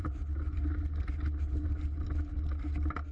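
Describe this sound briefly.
Mountain bike rolling fast down a dry dirt trail: heavy wind rumble on the camera mixed with the steady hum of knobby tyres on hard-packed dirt. Frequent small clicks and knocks come from the bike rattling over bumps and stones.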